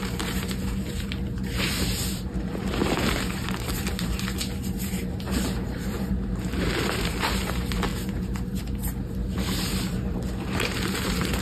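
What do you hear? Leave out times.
Hands crushing and crumbling reformed gym chalk into loose powder: faint, soft crunches and powdery rustling, with an occasional louder crunch.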